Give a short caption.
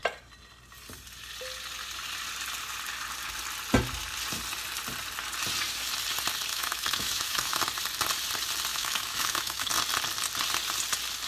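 Thinly sliced beef frying in hot vegetable oil in a non-stick pan, stirred with chopsticks.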